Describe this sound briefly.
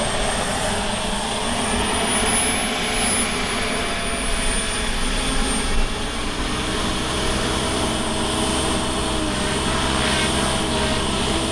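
Small jet turbine engine of a CARF Models Rebel Max RC jet running through landing and rollout.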